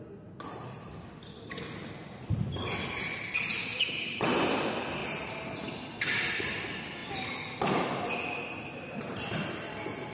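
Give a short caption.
Badminton rally.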